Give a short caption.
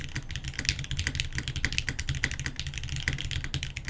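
Continuous typing on a zekk.works Jennie O-ring-mounted TKL mechanical keyboard with lubed Gateron Ink Black linear switches on an aluminum plate, under GMK keycaps.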